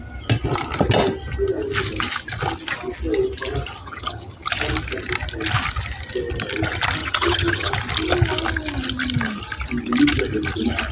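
Dried fish being washed by hand in water in a plastic bowl: splashing and swishing as fingers rub the fish. Near the start, two knocks as the plate is tipped against the bowl, the second sharp and the loudest sound.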